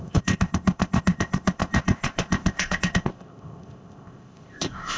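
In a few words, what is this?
sandpaper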